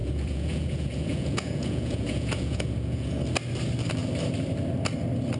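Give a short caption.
Steady low rumble of a large indoor airsoft arena.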